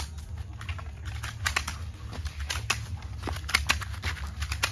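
Airsoft pistols firing in a quick-draw exchange: a fast, irregular run of sharp clicks and snaps that starts suddenly just after the opening, over a steady low rumble.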